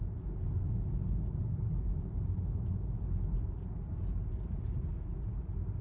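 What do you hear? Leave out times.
A car driving on city streets: a steady low rumble of tyres and engine.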